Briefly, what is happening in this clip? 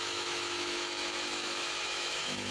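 Kobalt 24V MAX cordless jigsaw cutting through a plywood panel along a pencil line, running steadily.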